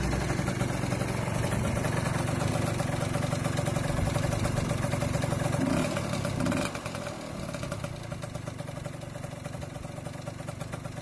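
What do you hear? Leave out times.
Longjia LJ50QT-K scooter's freshly rebuilt 1E40QMB 50cc two-stroke engine running, mostly at idle.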